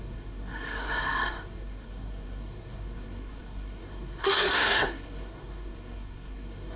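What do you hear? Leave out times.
A woman's distressed vocal outbursts, sobbing cries and gasps.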